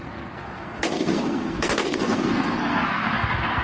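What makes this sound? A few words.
shotgun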